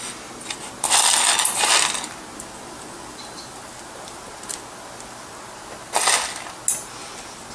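Toasted sunflower seeds rattling and clinking in their container as they are taken out by hand to sprinkle over a dish. There are two short rattles, about a second in and again about six seconds in, and a sharp click soon after the second.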